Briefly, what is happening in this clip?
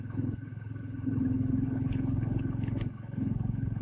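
Motorcycle engine running while riding over a gravel road, with the tyres crunching on the loose stones.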